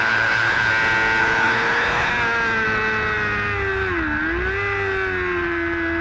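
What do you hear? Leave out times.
High-revving sportbike engine on a racing motorcycle, heard onboard with wind rushing past. The revs fall as the rider comes off the throttle into a corner.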